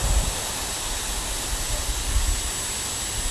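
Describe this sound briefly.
Distant rumble of a KiwiRail diesel-hauled freight train approaching on the mainline, under a steady hiss.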